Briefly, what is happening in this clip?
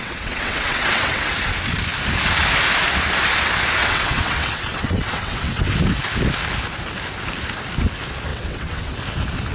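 Wind buffeting the microphone of a handheld camera during a ski descent, a loud continuous rumble and hiss.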